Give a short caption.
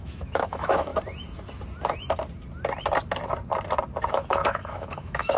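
Irregular clicking and clacking of a plastic treat-puzzle board's cups and lids as a coati noses and paws at them to get at hidden treats.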